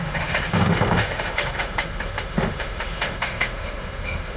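Metal clicks and clinks as a steel piston ring compressor band is picked up and handled on the bench, with a heavier knock about a second in. A steady low engine hum runs underneath.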